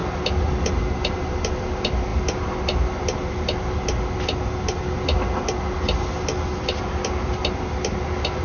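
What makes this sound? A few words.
turn signal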